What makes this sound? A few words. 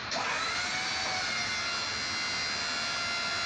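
drill rig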